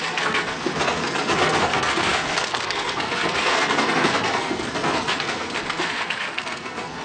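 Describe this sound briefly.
Wind-driven gristmill running: the millstones grinding corn and the wooden gearing turning, a steady rumbling clatter. The shaft-vibrated feed chute rattles fast as it shakes corn into the stones.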